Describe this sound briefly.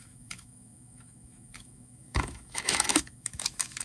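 A few light clicks of trading cards being set down on a glass counter.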